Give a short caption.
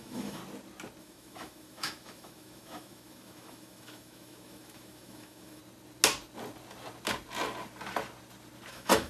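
Scattered clicks and knocks of a mechanical keyboard and desk things being handled while the keyboard is connected.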